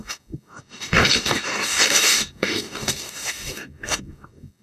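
Paper rustling as a picture book's page is turned, starting suddenly about a second in and lasting about a second and a half, followed by faint handling noises.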